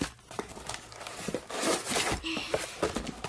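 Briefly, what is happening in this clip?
Paper and cardboard packaging rustling and scraping as it is handled, with irregular short knocks and taps mixed in.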